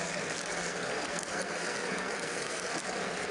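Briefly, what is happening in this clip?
Electric arc welding on steel: the arc gives a steady crackling hiss as the weld bead is run.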